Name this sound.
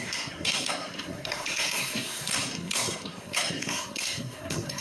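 wrench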